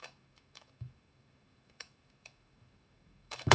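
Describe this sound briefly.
Scattered light plastic clicks and taps as a 2x2x1 puzzle cube is turned and handled and fingers touch the tablet timer.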